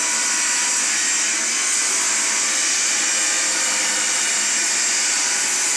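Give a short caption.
Benchtop table saw running and ripping a long pallet slat lengthwise on a bevel, its blade tilted to 18 degrees: a loud, steady cutting noise of the blade in the wood.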